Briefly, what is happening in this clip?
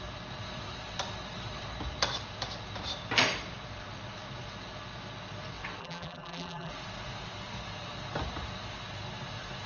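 A frying pan of dried beef and pumpkin in water sizzling and simmering on the hob.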